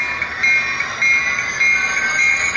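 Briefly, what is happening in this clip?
HO-scale model diesel locomotive's onboard sound: two long horn blasts.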